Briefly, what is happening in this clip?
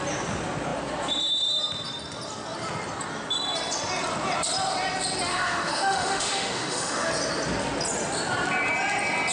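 Sounds of a basketball game in a large gym: the ball bouncing on the court, brief shoe squeaks, and players and spectators calling out, all echoing in the hall.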